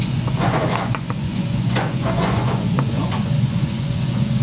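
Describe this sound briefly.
Kitchen prep sounds: scattered clinks and knocks of metal pizza pans and utensils being handled.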